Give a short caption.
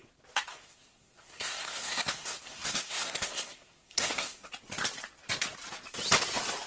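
Light clicks.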